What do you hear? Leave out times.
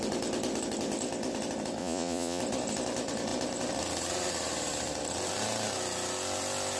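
Gas chainsaw in a chainsaw mill ripping a maple log, running steadily under load, its chain filed with the rakers (depth gauges) removed.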